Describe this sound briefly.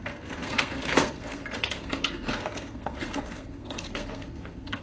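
Rummaging through makeup items: small objects clicking and clattering against each other in quick, irregular bursts while searching.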